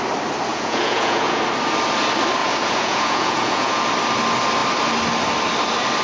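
Steady running noise of a concrete block plant's automated handling line, its chain conveyors carrying pallets of blocks, with a faint steady whine above it. The noise steps up louder about a second in.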